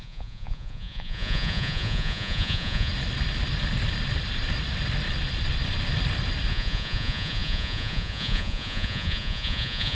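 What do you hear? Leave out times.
A mountain bike jolts over a dirt trail with a few sharp knocks and a low rumble.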